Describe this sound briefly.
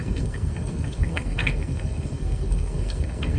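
Russian Blue cat eating wet food from a plate: soft, irregular chewing and small wet clicks, over a steady low background rumble.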